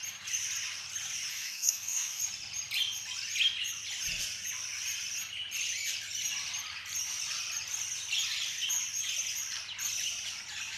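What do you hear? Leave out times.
Budgerigars chattering: a continuous run of short, high chirps and squawks.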